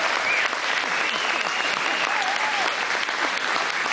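Audience applauding steadily and densely, with a few voices calling out over it.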